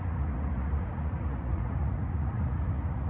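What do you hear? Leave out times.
Steady outdoor street noise: a low, even rumble of traffic.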